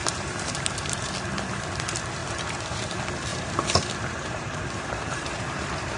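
Pot of squid adobo simmering in its soy and vinegar sauce: a steady bubbling hiss with scattered small crackles, and one sharper click about three and a half seconds in.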